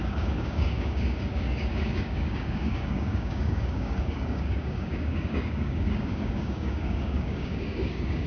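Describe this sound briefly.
Freight train of boxcars and flatcars rolling steadily past close by: a continuous low rumble and clatter of steel wheels on the rails.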